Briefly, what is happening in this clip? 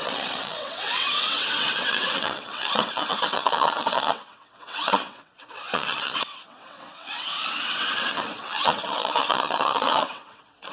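Battery-powered Tyco Big Bad Kong RC monster truck's electric drive motors and gears whining in many short bursts and a few longer runs as the truck is driven and flipped up into wheelies. The pitch rises each time the motors spin up.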